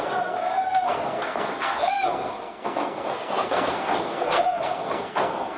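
Wrestling ring action: several sharp thuds and slaps of bodies hitting the mat and each other, over short shouts and yells.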